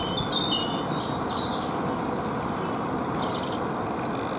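Steady low outdoor background rumble, with small birds chirping a few times, mostly in the first second.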